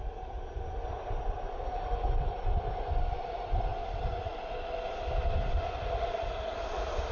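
Washington Metro subway train approaching through the tunnel into an underground station: a low rumble with a whine that grows stronger after a couple of seconds and slowly falls in pitch.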